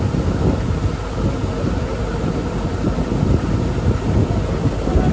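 Rice combine harvester running steadily while its unloading auger pours threshed grain out of the spout into a sack.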